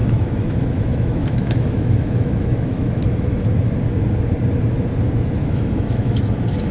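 A metal spoon scraping and tapping lightly a few times as food is spooned onto plated tacos, over a steady low mechanical hum.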